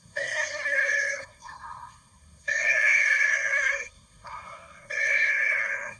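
Brown tabby cat meowing: three long meows of a second or more each, with softer, shorter calls between them.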